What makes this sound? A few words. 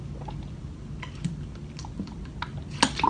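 water bottle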